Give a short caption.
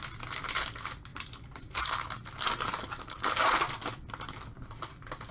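Plastic shrink-wrap and a foil trading-card pack crinkling and tearing as a sealed box of Inception baseball cards and one of its packs are opened by hand, in irregular bursts of rustling.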